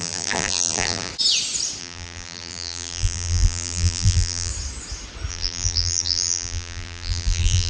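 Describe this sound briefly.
Songbirds singing in leafy woodland: many quick chirps and short rising and falling whistled notes.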